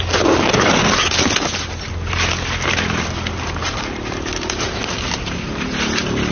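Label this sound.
machete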